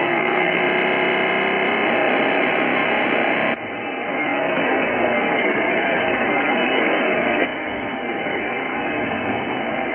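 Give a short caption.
Hiss from an Icom IC-9700 transceiver's speaker, receiving single sideband on the RS-44 satellite's 435 MHz downlink while the receive frequency is retuned.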